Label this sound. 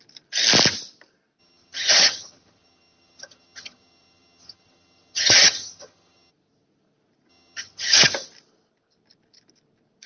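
impact wrench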